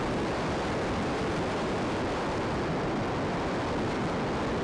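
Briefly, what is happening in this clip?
Air rushing over the onboard camera microphone of a radio-controlled model aircraft in flight: a loud, steady, even hiss with no clear engine tone.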